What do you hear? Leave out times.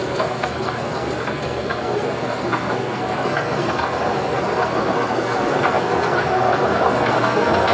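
DoAll 3612-H vertical band saw running with no workpiece: a steady mechanical hum from the machine and blade.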